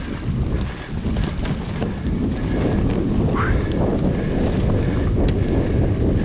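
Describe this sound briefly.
Wind buffeting the action camera's microphone over the rumble and rattle of a full-suspension mountain bike riding fast over a rough forest trail, with many small clicks and knocks from the bike.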